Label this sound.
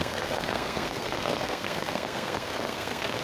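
rain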